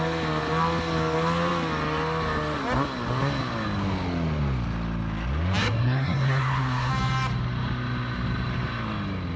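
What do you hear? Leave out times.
Ski-Doo Summit snowmobile's two-stroke engine heard from the rider's seat.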